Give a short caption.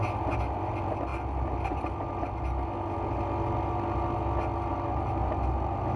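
Quad bike (ATV) engine running steadily at a cruising pace while riding along a dirt track, with a steady low rumble underneath.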